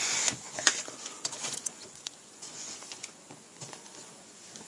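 Typing on a computer keyboard: irregular clicks of keystrokes, after a short rustling burst at the start.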